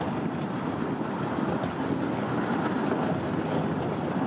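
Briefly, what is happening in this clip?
Ride-on miniature amusement-park train running steadily along its track, heard from the rear open car: the continuous noise of its wheels on the rails.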